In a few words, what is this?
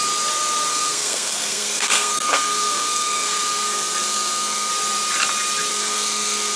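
hand tools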